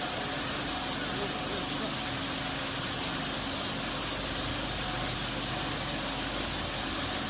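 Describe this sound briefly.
Automatic stainless-steel hinge polishing machine running.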